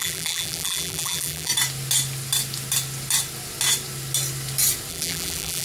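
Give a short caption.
Minced garlic sizzling in hot oil in a wok, frying toward golden brown, while a metal slotted spatula stirs it with sharp clicks and scrapes against the pan.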